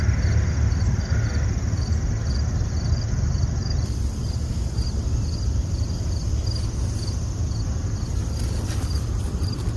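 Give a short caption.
Outdoor garden ambience.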